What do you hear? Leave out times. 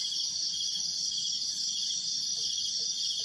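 Insects keep up a steady, high, fast-pulsing trill throughout.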